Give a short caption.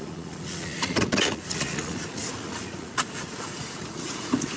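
Car cabin noise while driving: a steady low engine and road hum, with a few scattered light clicks and knocks.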